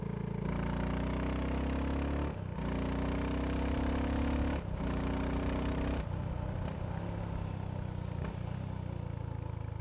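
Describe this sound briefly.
BSA Gold Star 650's single-cylinder engine accelerating on the move, its pitch climbing and breaking off at each upshift. It does this in two runs of about three rising climbs each, with a steadier stretch between them.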